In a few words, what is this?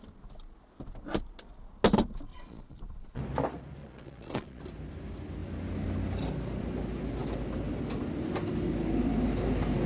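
engine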